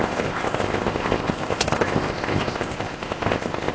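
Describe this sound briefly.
Steady rain pattering, with many sharp clicks and cracks of a knife splitting and shaving small pieces of dry wood into kindling on a tree stump.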